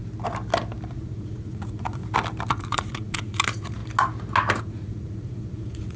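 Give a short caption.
Glossy slime squeezed out of plastic piping bags and worked with the fingers.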